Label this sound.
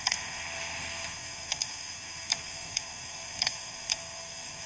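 computer mouse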